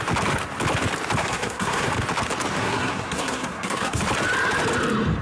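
Loud, dense commercial soundtrack of rapid clattering impacts over a wash of noise, with a short high-pitched call near the end.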